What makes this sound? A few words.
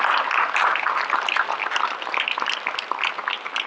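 audience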